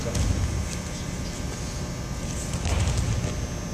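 A single dull thump on a cushioned wrestling mat about three seconds in, as a wrestler drops to his knee to shoot a single-leg takedown, over the low background hum of a large gym.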